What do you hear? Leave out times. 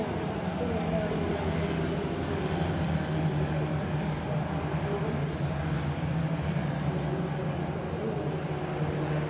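A pack of Ministox stock cars racing around the oval, their small engines revving up and down as they go through the bends and along the straights.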